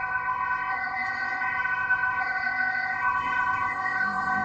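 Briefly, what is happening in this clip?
Dutch ambulance two-tone siren sounding continuously as the ambulance approaches and passes close by, its alternating high-low notes steady over a constant high tone.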